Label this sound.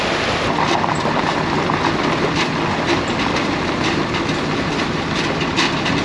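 vehicle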